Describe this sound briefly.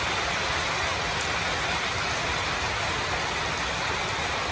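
Rain falling steadily, an even hiss that does not change.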